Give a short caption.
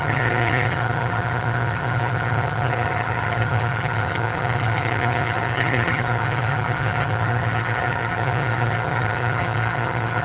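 A 3D printer running: a steady hum and fan whine, with stepper motors underneath that keep changing pitch as they move. A few brief faint clicks come through now and then.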